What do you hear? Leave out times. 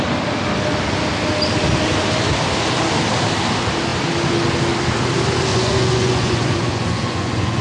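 City street traffic: a steady wash of noise with vehicle engines passing, their pitch gliding slowly.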